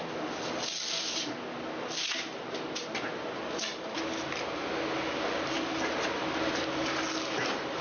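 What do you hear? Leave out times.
Floor scraper blade scraping and tearing vinyl cushion flooring up off wooden floorboards, in long rasping strokes.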